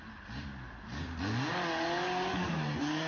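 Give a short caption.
Car engine revving hard, its pitch rising and falling, as the car slides around a bend on a wet road, with tyre noise on the wet asphalt.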